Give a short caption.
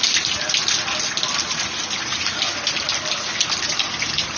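Steady rain falling, with many separate drop hits throughout.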